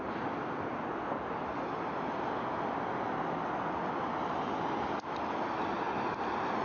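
Steady road traffic noise from cars driving along a busy multi-lane city street.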